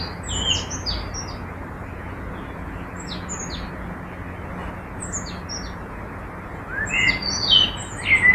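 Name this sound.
birds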